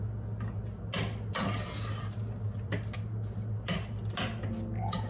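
Metal spoon stirring grated potatoes in a stainless steel saucepan, scraping and knocking against the pan in a few irregular sharp clinks, over a steady low hum.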